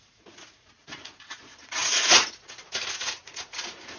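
Handling noises: rustling, crinkling and light knocks while rummaging for and lifting out an Avon S10 rubber gas mask. The handling starts after a quiet first second, and there is a loud rustle about two seconds in.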